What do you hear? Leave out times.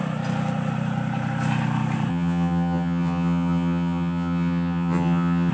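Small engine of a motorised palm-fruit carrier (mini tractor with a tipping hopper) running steadily.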